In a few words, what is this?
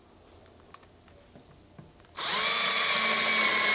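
cordless drill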